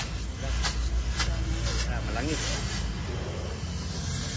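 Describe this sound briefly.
A few sharp clicks.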